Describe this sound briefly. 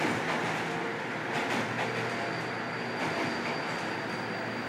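JR Kyushu 103 series 1500-subseries electric train heard from inside its motor car while running: the traction motors hum.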